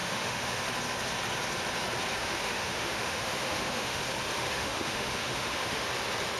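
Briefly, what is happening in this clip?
John Deere 1177 combine harvester running steadily as it cuts and threshes barley: a constant mechanical drone with a few faint steady tones over a dense rushing noise.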